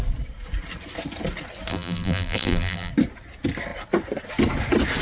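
Irregular knocks and clicks of objects being handled, with two sharper knocks, one a little under two and a half seconds in and one near the end.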